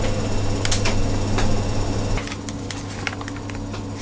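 Scattered light clicks and taps of a spoon against a ceramic soup bowl, over a steady low hum that stops about two-thirds of the way through.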